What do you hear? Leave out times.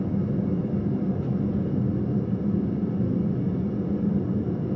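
Forge running with a steady low rushing noise.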